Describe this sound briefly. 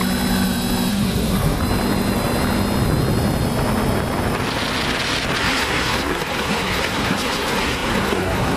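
A multirotor quadcopter's electric motors and propellers, heard up close from on board, running with a steady buzzing hum that shifts in pitch as the throttle changes.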